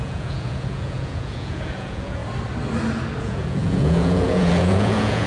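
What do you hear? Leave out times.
Car engines in a parking garage: a steady low idle.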